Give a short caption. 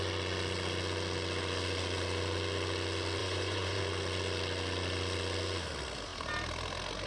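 Case IH CVX 1190 tractor's engine running steady and hard under full load as it pulls a weight-transfer sled.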